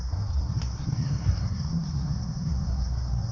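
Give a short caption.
Steady high-pitched chorus of crickets and other insects over a low outdoor rumble.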